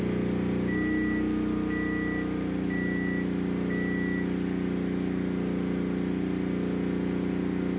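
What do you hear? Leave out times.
Westinghouse WPRO8500 portable generator's single-cylinder engine running steadily under a heavy household load.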